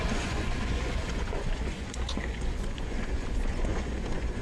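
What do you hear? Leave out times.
A mountain bike rolling down a gravel forest single track, with its tyres running over loose stones and wind buffeting the camera microphone.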